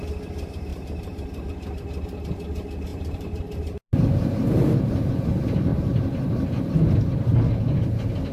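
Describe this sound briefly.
Diesel train approaching, its low engine hum and wheel noise growing steadily louder as it draws up alongside the platform. After a sudden cut, a louder rumbling, rattling diesel engine and track noise from inside the driver's cab on the move.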